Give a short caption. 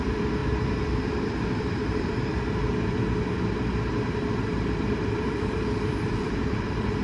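Cabin noise of an Airbus A220-100 taxiing after landing: a steady drone from its idling Pratt & Whitney geared turbofans with a constant hum and a thin high whine, over a low rumble from the rolling airframe.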